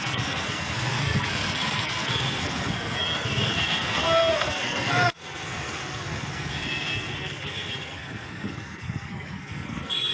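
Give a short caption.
Road traffic with background voices and short high beeps.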